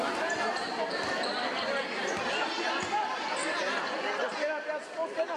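Crowd of spectators chattering at a basketball game, many voices overlapping, with a basketball bouncing on the court a few times as a player dribbles.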